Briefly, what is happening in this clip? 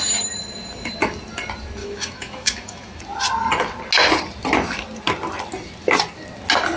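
Metal spoon knocking and scraping against a stainless steel pot while stirring thick rice-flour dough cooking in milk: irregular sharp clicks.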